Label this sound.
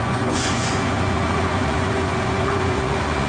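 engine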